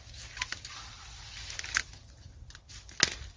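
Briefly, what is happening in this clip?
Dry bamboo leaf litter and dead bamboo culms crunching and crackling irregularly underfoot and against the body as someone pushes through a dense bamboo grove.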